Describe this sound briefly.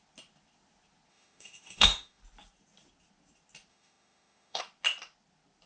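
Wooden kendama being handled, its ball and cup giving off scattered knocks and clicks.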